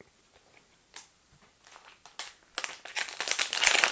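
A trading-card pack's wrapper crinkling as it is handled and torn open: a few faint clicks at first, then dense crinkling in the last second or so.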